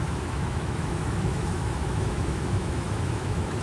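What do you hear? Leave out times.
Steady low rumble of road traffic on the suspension bridge's deck, mixed with wind.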